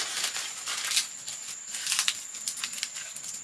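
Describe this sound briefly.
Steady high-pitched drone of insects.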